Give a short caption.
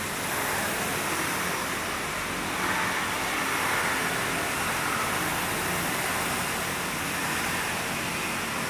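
Steady road traffic noise from passing motor vehicles.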